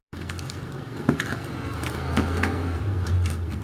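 Sticky slime being scraped and pulled by hand out of a plastic tub: a run of soft clicks and crackles as it peels off the plastic, over a low steady hum.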